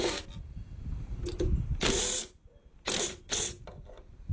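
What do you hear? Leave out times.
A DeWalt cordless drill fitted with a socket runs in short bursts, backing out the oil pan bolts on a small-block Chevy 350.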